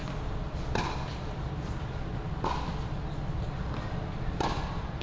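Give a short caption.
Tennis ball rally on a hard court.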